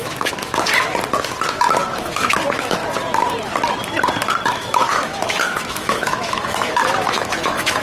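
Pickleball paddles striking a plastic ball over and over in sharp, irregular pops, with hits from neighbouring courts overlapping. Voices chatter underneath.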